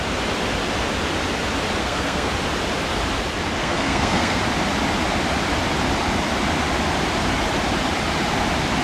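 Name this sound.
river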